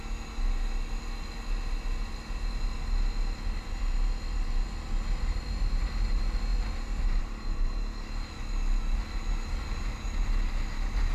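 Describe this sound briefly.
Can-Am Outlander ATV engine running steadily while riding along a gravel trail.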